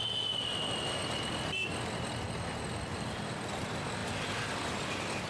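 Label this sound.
auto-rickshaw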